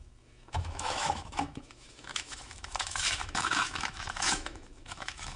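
Trading-card pack wrapper being torn open by hand, with crinkling of the wrapper. It comes in irregular rasps that start about half a second in and are loudest in the second half.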